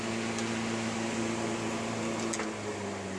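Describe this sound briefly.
Mathes cooler fan with a new Universal brand electric motor running with a steady hum.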